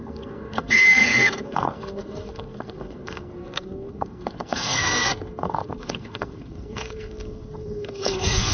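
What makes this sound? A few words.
cordless drill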